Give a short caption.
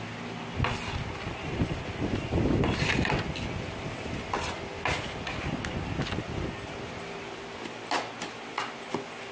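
Metal spoon stirring and scraping a dry, crumbly corn-flour and butter polvoron mix in a bowl, with irregular sharp clinks as the spoon strikes the bowl.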